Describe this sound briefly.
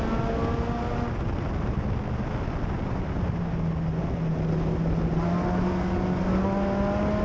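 2004 Chevrolet Cavalier race car's 2.2-litre four-cylinder engine, heard from inside the cockpit.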